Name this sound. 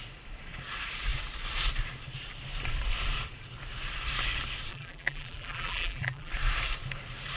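skis on snow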